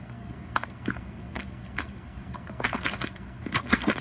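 Plastic squeeze bottle of acrylic paint mixed with Floetrol pouring medium, shaken hard by hand: irregular quick knocks and clatters, coming thicker in the second half.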